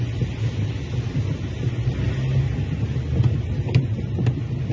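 Inside a car driving through heavy rain: a steady low rumble of the car and its tyres on the wet road, with rain noise over it and a few sharp ticks in the second half.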